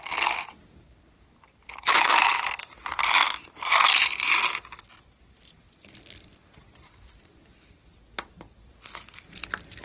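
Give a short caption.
Small plastic slime-add-in containers being handled, opened and tipped out onto slime.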